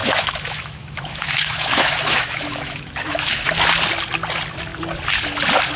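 Bare feet splashing through shallow muddy water, a wet slap with each step, about two steps a second.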